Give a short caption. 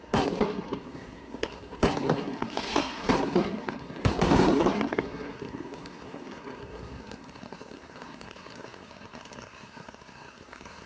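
Premier Salute 'Gorshochek – vari!' ground firework fountain burning.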